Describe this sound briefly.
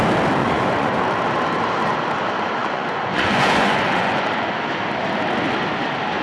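Building implosion of a concrete-and-steel stadium grandstand: loud demolition blasts and the long rumbling roar of the structure collapsing.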